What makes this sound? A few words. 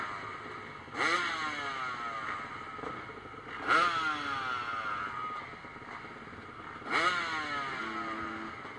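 motorcycle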